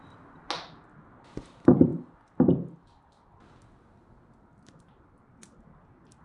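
Cutlery working on an earthenware plate on a wooden table: a brief scrape under a second in, two loud dull knocks around two seconds in, then a few faint light clicks as a spoon of cream is put on the food.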